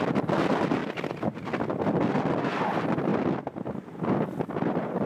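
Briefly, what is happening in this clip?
Wind buffeting the microphone of a camera carried on a moving motorcycle taxi, mixed with the motorcycle's running and road traffic.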